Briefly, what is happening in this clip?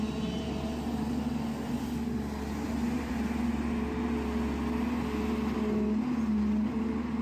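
JCB 205 NXT tracked excavator's diesel engine running steadily under load as the boom swings and the bucket digs and dumps soil. The hum rises and falls a little with the work, with a few faint knocks.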